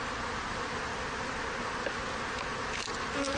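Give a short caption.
Honey bees buzzing over an open hive, a steady hum with single bees flying close past now and then. A few light, sharp clicks sound over it.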